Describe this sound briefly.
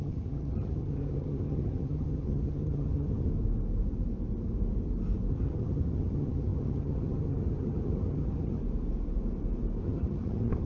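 Car driving, heard from inside the cabin: a steady low rumble of engine and road noise.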